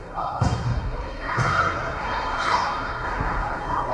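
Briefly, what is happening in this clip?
Volleyball players' voices echoing around a large sports hall.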